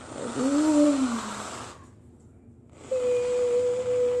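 Aerosol can of whipped cream spraying with a hiss, in two bursts with a pause of about a second between them.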